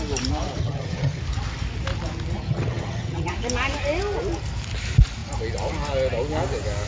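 Indistinct talking voices over a low, steady rumble, with one sharp thump about five seconds in.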